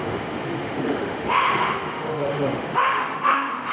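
A dog barking several times in short bursts, with people's voices, over steady background noise.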